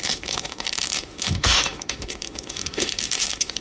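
Foil hockey trading-card pack being torn open by hand, the wrapper ripping and crinkling in short irregular bursts, with two louder rips near the start and about one and a half seconds in.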